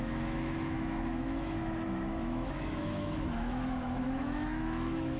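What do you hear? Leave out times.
Drift car engine revving hard, its pitch climbing and dropping again and again as the driver works the throttle, with tyres squealing through the slides.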